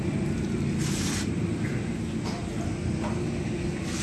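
Steady low rumble of background machinery, with a brief hissing rustle about a second in and a few light clicks at the very end.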